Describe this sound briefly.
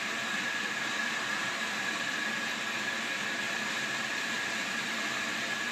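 Horizontal band sawmill running steadily as its blade cuts through a large log: an even mechanical rush with a steady high whine held throughout.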